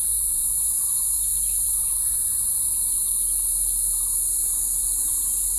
Xiaopingding, 淡水區, New Taipei City - Frog calls and Insect sounds
Frog calls, Birds singing, Insect sounds, Binaural recordings, Sony PCM D50 + Soundman OKM II
New Taipei City, Taiwan